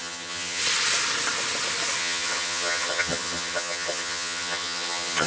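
Korean barbecue sauce poured onto pork belly pieces in a hot pan, sizzling steadily with small crackles and pops; the sizzle swells about a second in. A single sharp knock near the end.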